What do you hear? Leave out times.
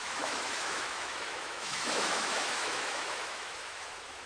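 Ocean surf.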